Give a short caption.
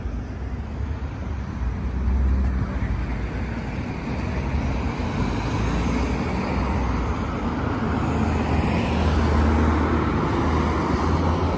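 Road traffic: a steady rush of passing vehicles that swells and fades as they go by.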